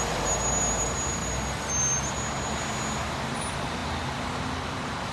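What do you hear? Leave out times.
Heavy vehicle engines and road traffic running steadily.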